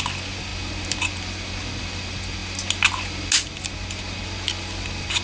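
Fingernails picking and scratching at a roll of washi tape while trying to open its wrapping: scattered light clicks, with two sharper clicks a little after two and a half seconds in.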